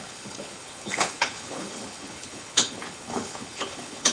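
Scattered light metal clicks and taps as a U-joint bearing cup is fitted between the jaws of a bench vise.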